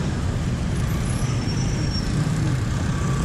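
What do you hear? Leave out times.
Steady low rumble of road traffic heard from a motorcycle: the riding motorcycle's engine together with the scooters, motorcycles, cars and vans idling and creeping around it in congested city traffic.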